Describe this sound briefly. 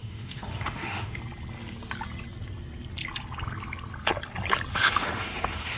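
Hands working in shallow water, making scattered small splashes, trickles and drips at an irregular pace.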